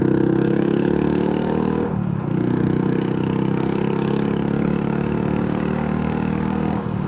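Honda Super Cub C125's single-cylinder four-stroke engine pulling under acceleration, its pitch climbing, with gear changes about one and a half seconds in and again near the end.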